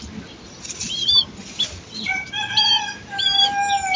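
Young Silkie Serama chickens calling faintly: short high chirps now and then, and from about halfway a longer, steady call held for about two seconds.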